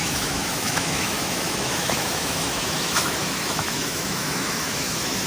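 Steady rushing outdoor background noise, with a few faint, brief clicks of footsteps on gravel and leaf litter.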